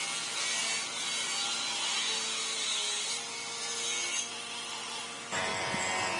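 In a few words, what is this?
woodworking tool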